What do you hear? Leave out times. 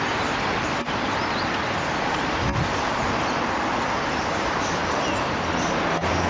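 Steady street traffic noise with car and truck engines running.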